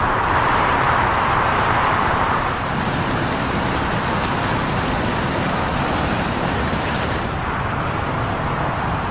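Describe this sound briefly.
Ferrari F12tdf's 6.3-litre V12 idling steadily, with no revs.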